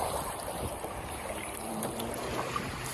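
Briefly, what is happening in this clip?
Water rushing and splashing around a kayak's hull as it runs over a shallow riffle, with paddle strokes in the water.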